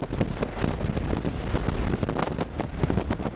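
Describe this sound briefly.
Wind and road noise from a car driving fast, a steady rushing hiss.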